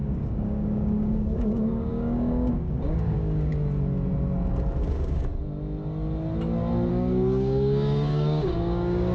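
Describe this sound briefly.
A performance car's engine driven hard on a track.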